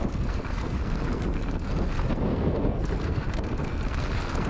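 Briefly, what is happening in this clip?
Loud, constant wind buffeting and rumble on the camera microphone of a mountain bike riding a dirt bike-park trail, with tyre and bike rattle mixed in. The high hiss drops out briefly a few times.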